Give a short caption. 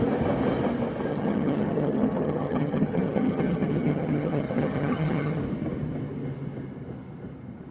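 Passenger train passing at speed.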